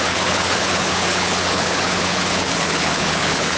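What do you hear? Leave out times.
Hummer H1 wading through deep flood water: a steady rush and splash of water pushed along the side of the truck, over the even hum of its engine.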